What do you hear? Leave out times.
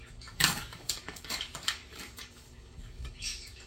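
Scattered clicks, taps and light rustles of kitchen items being handled on a countertop.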